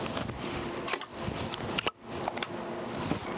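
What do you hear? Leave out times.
Scraping and light clicking of one-to-one two-part epoxy being stirred in a small cup, over a steady hiss.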